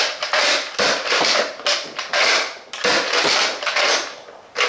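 Nerf Retaliator dart blaster being primed and fired again and again: a fast string of sharp plastic clacks and snaps, roughly two to three a second, with a short lull about four seconds in before it starts again.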